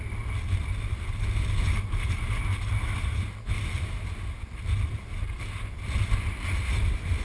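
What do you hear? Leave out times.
Strong ridge wind buffeting the camera's microphone: a low, fluttering rumble that swells and dips with the gusts.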